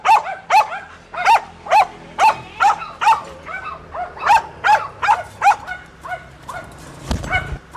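Dog barking rapidly and insistently, two to three short barks a second, at a man reaching into its cage; the dog is frightened of the syringe. A low knock about seven seconds in.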